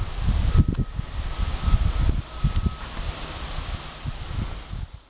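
Wind buffeting the camera microphone: an irregular, gusty low rumble that eases about halfway through and cuts off abruptly near the end.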